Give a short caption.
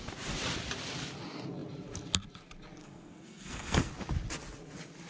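Heavy canvas of a teepee tent rustling and scraping as its door is unzipped and pulled open, irregular handling noise with scattered clicks.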